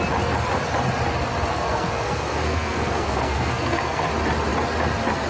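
Shantui crawler bulldozer's diesel engine running steadily as its blade pushes sand.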